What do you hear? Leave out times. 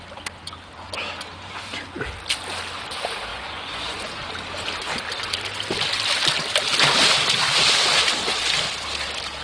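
Water sloshing and splashing against a boat's side as a large wels catfish thrashes at the surface while being landed by hand, with a few knocks on the hull.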